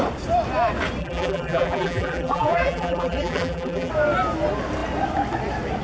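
A sharp smack at home plate a moment after the pitch is thrown, the loudest sound here, then a second, sharper click a few seconds later, over spectators' chatter.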